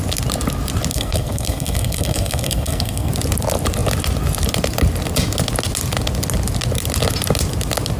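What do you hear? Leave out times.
Wood fire crackling in a stainless steel fire bowl, with frequent sharp irregular pops from the burning logs.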